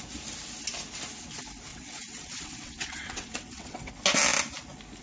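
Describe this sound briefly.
Clear plastic bag wrapped around a sewing machine crinkling and rustling as hands grip and tug at it.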